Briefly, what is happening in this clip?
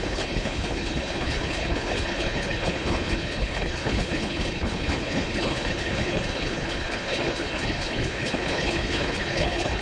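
Freight train tank cars rolling past close by: a steady, loud rumble of steel wheels on the rail with a clickety-clack from the wheels.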